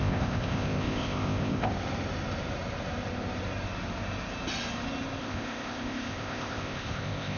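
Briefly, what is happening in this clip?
Diesel excavator working: the engine runs steadily and its pitch rises and falls as the hydraulics take load.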